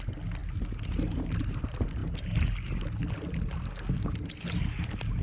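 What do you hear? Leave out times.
Strong wind buffeting the microphone in a heavy downpour, with rain and water splashing on a kayak and scattered small knocks and clicks.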